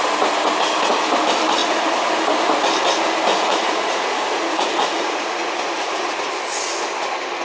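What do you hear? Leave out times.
JNR 381 series electric train running past and away, its wheels clicking rapidly over the rail joints.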